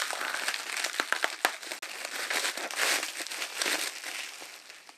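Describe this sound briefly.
Plastic bubble wrap around a camera lens crinkling and crackling loudly as it is squeezed and handled in the hands, with many sharp crackles.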